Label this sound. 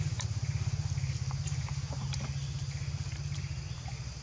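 engine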